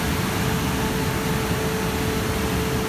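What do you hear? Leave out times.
Christ Genius Vitesse rollover car wash running its drying blowers: a loud, steady rush of air with one constant hum in it.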